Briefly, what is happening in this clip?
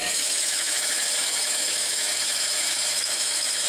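A pillar drill boring a 25 mm hole into a square wooden blank. The motor runs up.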